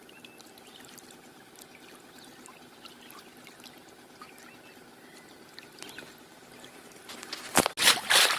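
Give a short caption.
Water lightly trickling and lapping.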